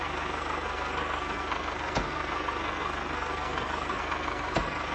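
Diesel tractor engine idling with a steady, fast, even chug, and two sharp clicks, about two seconds in and near the end.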